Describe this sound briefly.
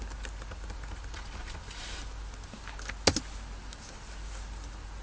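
Computer keyboard keys being pressed: faint ticks.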